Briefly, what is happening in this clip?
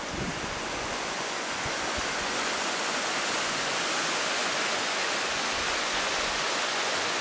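Clinton River, a clear, shallow mountain river, rushing steadily over its stony bed in a continuous hiss of running water.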